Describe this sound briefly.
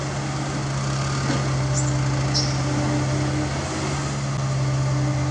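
Diesel engine of a Cat 305.5E2 mini excavator running under working load.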